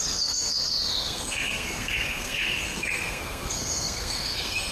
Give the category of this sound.
Soundscapes > Nature